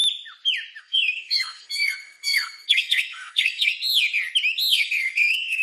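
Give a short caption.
Chinese hwamei singing loudly: long, fast runs of whistled notes, many sweeping downward, in three bouts broken by two brief pauses.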